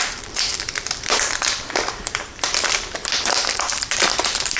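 Plastic package of dried lentils crinkling and rustling as it is handled, with many irregular crackles.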